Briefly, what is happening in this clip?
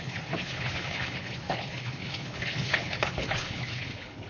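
Kitchen tap running into a stainless steel sink as cauliflower and broccoli florets are rinsed under it, with the crinkling of a plastic bag and the light knocks of the florets being handled.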